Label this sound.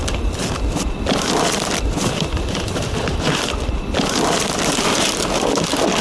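wrapping paper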